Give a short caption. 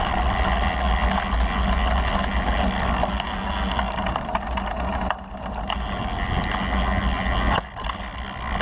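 Steady wind rumble on the microphone and tyre noise from riding along a gravel path.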